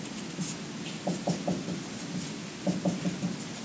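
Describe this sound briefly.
Dry-erase marker writing on a whiteboard: faint short squeaks and taps of pen strokes, coming in small clusters.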